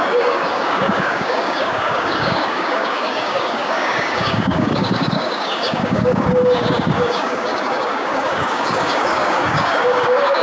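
Small birds chirping and twittering in short high calls scattered throughout, over a steady outdoor background noise.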